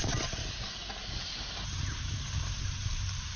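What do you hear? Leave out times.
A spoon clicking and scraping against a steel pot.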